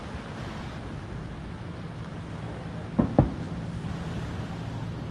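Two distant fireworks bangs, about a quarter second apart, a little past halfway through, over a steady rush of wind and surf.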